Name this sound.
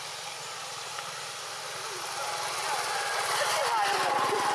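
vehicle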